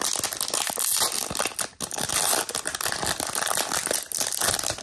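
Foil trading-card pack being torn open and crinkled by hand: a dense, crackly rustle with a brief pause about two seconds in.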